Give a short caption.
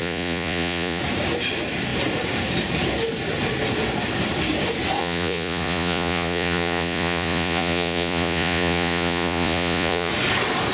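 Coal hopper cars of a freight train rolling past at steady speed: a continuous rumble of steel wheels on the rails, broken by irregular sharp clicks and clacks.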